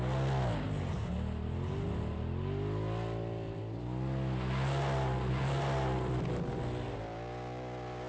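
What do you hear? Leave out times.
Polaris RZR side-by-side engine revving and accelerating as it is driven, its pitch climbing and falling again and again with the throttle.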